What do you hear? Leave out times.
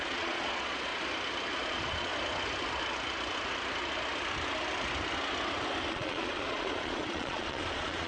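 A 3.5 inch gauge live-steam B2 locomotive and its riding car running along miniature railway track, heard from the riding car: a steady rolling noise of wheels on rails, with a steady high-pitched ring over it.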